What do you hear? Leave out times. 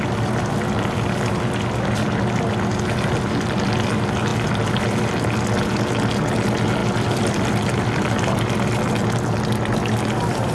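Wok of squash and dried fish in coconut milk simmering with a steady hiss and fine crackle, coconut milk being poured in.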